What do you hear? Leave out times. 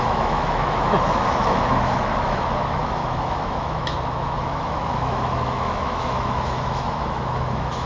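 Steady street traffic noise with a low, even engine hum, and a few faint clicks.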